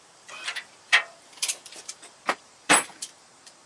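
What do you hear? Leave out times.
Hand ratchet wrench clicking in fast runs as bolts are turned.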